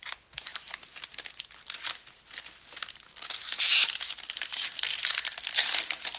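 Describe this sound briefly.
Plastic wrapper of a 2020 Donruss football card pack being torn open and crinkled by hand.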